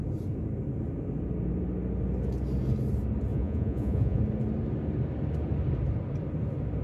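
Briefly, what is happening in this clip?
Car driving at low speed, heard from inside the cabin: a steady low rumble of engine and tyre noise.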